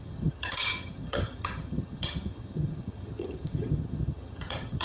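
A spoon knocking and scraping inside a blender jar as ground biscuit and walnut crumbs are spooned out into a cake pan: a series of sharp clicks and knocks, the loudest about a second in.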